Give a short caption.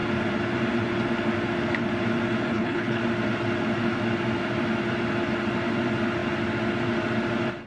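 Steady whirring hum and hiss of a kitchen fan running.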